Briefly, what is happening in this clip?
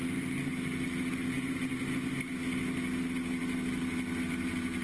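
Chinook Plus 2 ultralight airplane's engine and propeller running steadily in level cruise flight.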